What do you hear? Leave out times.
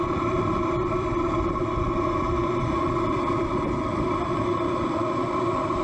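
Scale model steam engine running steadily, a continuous even mechanical hum with a steady hiss and a couple of held tones over it.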